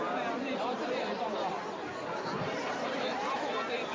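Chatter: people's voices talking throughout, with no single clear line of speech.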